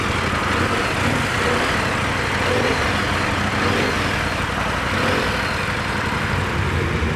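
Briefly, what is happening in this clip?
Several KTM motorcycle engines idling together, with occasional revs as the bikes move off.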